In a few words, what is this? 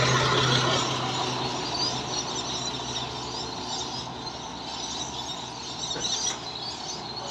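bus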